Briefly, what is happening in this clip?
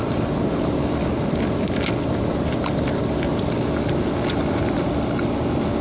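Two cats chewing dry kibble and wet cat food from trays.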